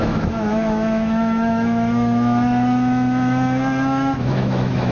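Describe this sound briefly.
Mazda RX-7 rotary engine heard from inside the race car's cabin under hard racing acceleration. Its pitch climbs in long pulls and falls back sharply at each gear change or lift, several times.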